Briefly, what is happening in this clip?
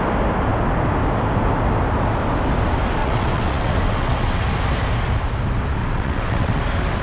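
A car being driven, with a steady low rumble of tyre and engine noise.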